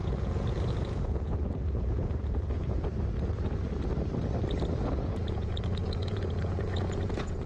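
Heavy wind buffeting the microphone over a motorcycle's engine and road noise at highway speed, a steady low drone under the rushing air.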